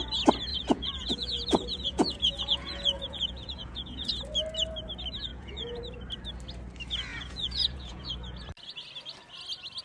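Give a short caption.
Many baby chicks peeping constantly in a dense, high-pitched chorus.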